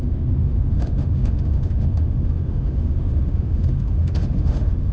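Car driving along a city street, heard from inside the cabin: a steady low rumble of engine and tyre noise.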